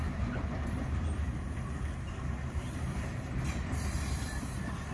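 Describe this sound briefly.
SSR grain train's hopper wagons rolling past on a curve: a steady rumble of steel wheels on the rails, with brief high-pitched wheel squeals now and then.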